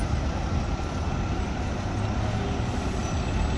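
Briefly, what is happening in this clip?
City street traffic: a steady low rumble of buses and cars.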